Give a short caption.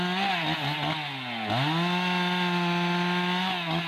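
Husqvarna 288 XP two-stroke chainsaw cutting rubberwood logs.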